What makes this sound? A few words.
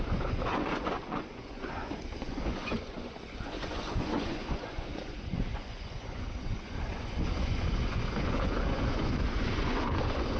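mountain bike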